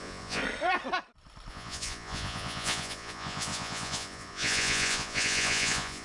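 Airsoft rifles firing: scattered single shots, then two rapid full-auto bursts of about half a second each, about four and a half seconds in, and a short third burst near the end.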